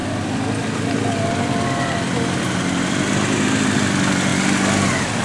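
Cars of a slow motorcade passing at low speed, engines running steadily and growing slightly louder, with voices from the roadside crowd.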